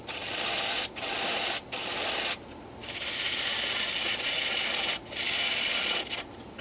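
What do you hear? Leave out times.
Wood lathe running under a steady hum while a hand-held turning tool is touched again and again to the face of a spinning Afghan pine box blank.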